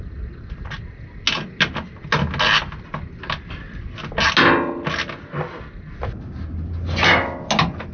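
Quarter-inch-drive Icon ratchet clicking in short runs of strokes as 8mm bolts on a diesel fuel filter housing cover are run down snug, with light scraping of the socket and tool.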